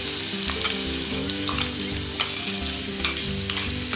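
Freshly added green chilli paste and onions sizzling steadily in hot oil in a steel kadai.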